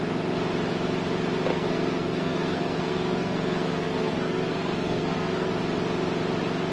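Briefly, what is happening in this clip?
Steady machine hum: a motor running continuously at one constant pitch, with several fixed tones.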